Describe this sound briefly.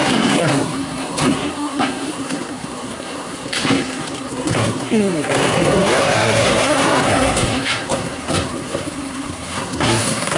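Automatic fly ash brick making machine cycling.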